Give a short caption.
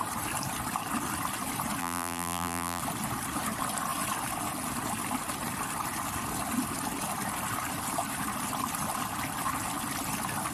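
Stream water rushing and splashing over rocks, an even, unbroken noise.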